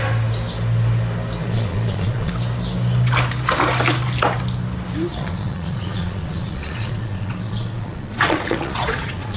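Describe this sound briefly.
Water splashing and dripping as a rooster is washed by hand over a basin.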